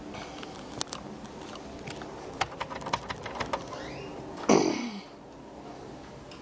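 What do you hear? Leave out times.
A run of light clicks and ticks over a steady hum.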